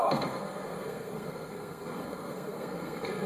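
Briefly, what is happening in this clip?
Television tennis broadcast sound picked up from the TV's speaker.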